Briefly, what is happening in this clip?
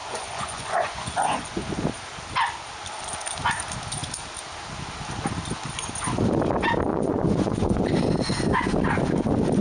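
Two dogs, a border collie–scotch collie mix and a German shorthaired pointer, play-fighting.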